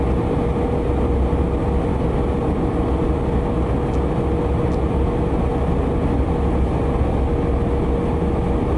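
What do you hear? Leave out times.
Steady noise of jet aircraft in flight heard from inside the aircraft, with a constant hum.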